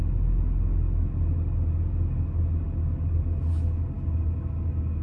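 Car engine idling, heard from inside the cabin as a steady low rumble, with two short sniffs from a person near the end.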